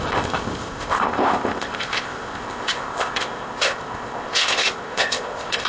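Camp gear being handled and set out on a folding wooden table and storage box: a run of knocks, clacks and rattles in a few clusters, about a second in and again near the end.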